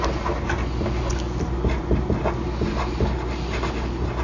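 Marker pen writing on paper: faint scratching strokes of handwriting, over a low steady hum.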